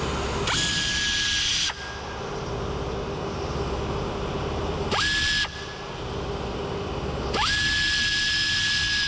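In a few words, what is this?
power ratchet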